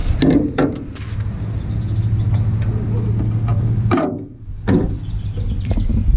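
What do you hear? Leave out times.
Cut pieces of sheet steel being handled on a rusted steel truck-bed floor: a few sharp metallic knocks and scrapes over a low steady hum.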